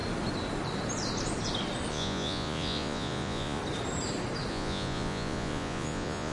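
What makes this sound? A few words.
birds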